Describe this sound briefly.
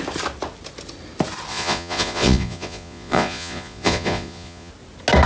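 Kitchen utensil knocking against a mixing bowl as sticky whipped-topping mixture is knocked off it: about six scattered knocks.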